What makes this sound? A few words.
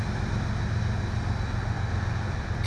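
engine idling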